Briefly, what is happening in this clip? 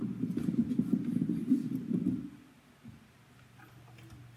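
Microphone handling noise: two knocks.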